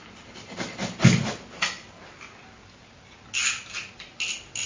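A blade cutting down through a thick block of foam sponge in a run of short strokes: a few spaced ones in the first two seconds, the loudest about a second in, then a quicker series of four or five near the end.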